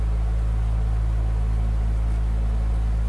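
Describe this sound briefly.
A steady low drone of several held low tones over a deep rumble, from a piece built from field recording and organ.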